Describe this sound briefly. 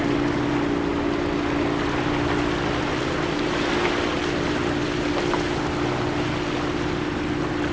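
Sea waves washing over seaweed-covered shore rocks.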